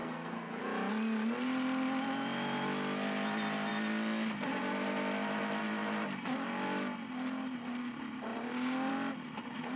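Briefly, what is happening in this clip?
Rally car engine heard from inside the cockpit at full stage pace, the revs climbing and dropping again and again through gear changes and lifts off the throttle.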